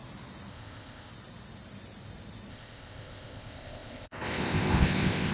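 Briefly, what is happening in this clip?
Steady wash of road traffic on a busy city avenue.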